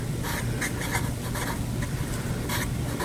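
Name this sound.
marker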